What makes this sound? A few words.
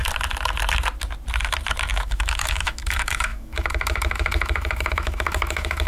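mechanical keyboard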